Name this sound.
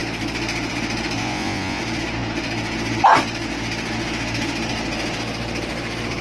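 dog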